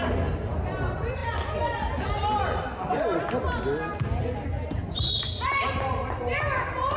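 Sounds of a girls' basketball game in a gym: players and spectators calling out over one another, with a basketball bouncing on the hardwood court and a few sharp knocks, all echoing in the large hall.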